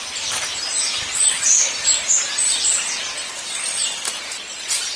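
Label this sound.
bird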